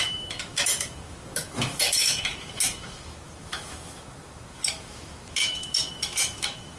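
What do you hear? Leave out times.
Irregular metal clicks and clinks of hand tools working the exhaust head pipe and its fasteners at the cylinder head of a Yamaha XS650, some in quick runs, as the pipe is seated and bolted in place.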